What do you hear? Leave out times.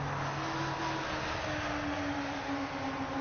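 Twin jet engines of an Airbus A330-300 at climb power just after takeoff: a loud, steady roar with pitched tones that slowly fall as the airliner climbs away.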